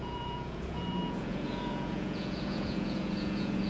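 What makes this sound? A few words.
forklift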